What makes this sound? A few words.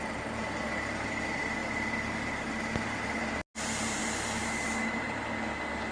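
machine hum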